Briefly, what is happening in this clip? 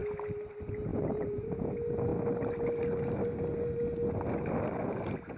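Canoe paddle strokes, with water splashing and sloshing against the hull, busiest in the first two-thirds and easing off after.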